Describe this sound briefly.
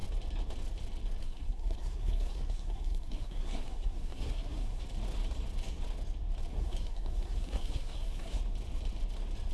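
Volvo B9TL double-decker bus's six-cylinder diesel engine running, heard from inside the bus as a steady low rumble.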